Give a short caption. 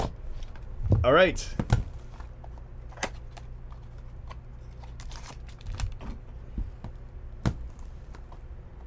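Trading-card box and its wrapping being torn open by hand: scattered tearing and crinkling sounds with small clicks.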